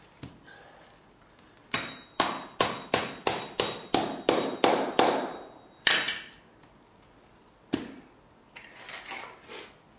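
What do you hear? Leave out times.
Hammer driving common steel nails through a thick paperback into an oak block.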